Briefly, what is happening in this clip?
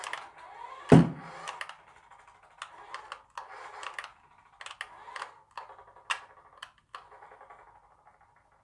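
Remote-control toy car driven in short stop-start bursts, its small electric motor whirring with clicks and clatter.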